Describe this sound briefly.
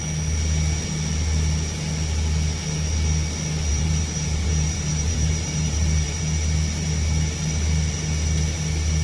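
Bombardier Dash 8 Q300's twin Pratt & Whitney Canada PW123 turboprops and propellers droning in the cockpit on final approach, a steady low hum with a regular pulsing beat and a faint steady high whine above it.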